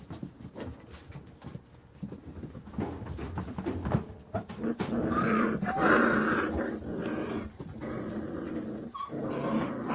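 Five-week-old Carolina Dog puppies growling at each other in play, with short high yelps mixed in. Scrabbling and tapping come first, and the growling builds from about three and a half seconds in.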